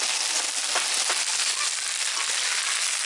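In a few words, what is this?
frying food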